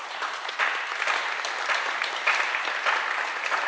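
Audience applauding, starting suddenly and carrying on steadily.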